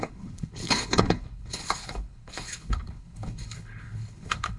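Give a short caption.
Oil filter housing cap being screwed on by hand, giving scattered light clicks and scrapes as it is turned and seated on its threads.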